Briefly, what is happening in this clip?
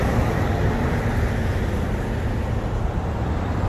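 Street traffic at an intersection.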